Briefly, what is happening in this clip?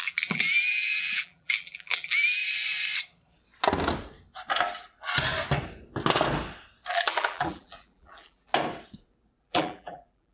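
Cordless screwdriver whirring in several short runs as it backs out T20 Torx screws, its whine rising as it spins up. Clunks and knocks of hard plastic parts being handled follow.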